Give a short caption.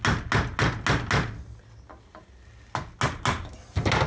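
Ratchet clicking in short runs of quick, evenly spaced clicks.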